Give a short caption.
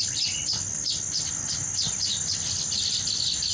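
Baya weavers chattering at their nesting colony: a dense run of quick, high chirps.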